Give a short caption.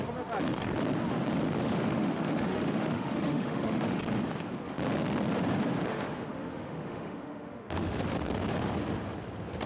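Aerial fireworks shells bursting in rapid, overlapping volleys, a continuous barrage of booms and sharp reports.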